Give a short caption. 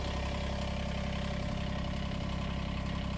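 Kubota BX25D compact tractor's three-cylinder diesel engine idling steadily, exhausting through a newly fitted exhaust tip.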